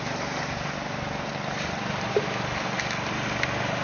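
Steady low hum of a distant boat engine over light wind and gentle water at a rocky shore, with one small sharp click a little past halfway and two fainter ticks near the end.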